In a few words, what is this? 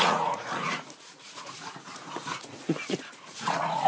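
dog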